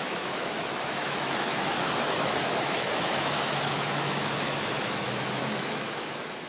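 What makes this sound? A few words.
floodwater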